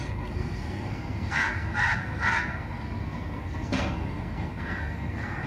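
A bird calling three times in quick succession, about half a second apart, with two fainter calls near the end, over a steady low hum. A light knock sounds about four seconds in.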